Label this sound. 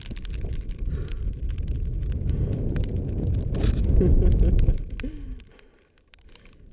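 wind noise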